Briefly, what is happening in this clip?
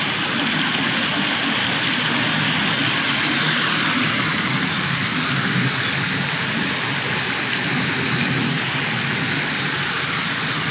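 Steady outdoor background noise: a low rumble with a fainter hiss above it, unchanging throughout, with no bird calls standing out.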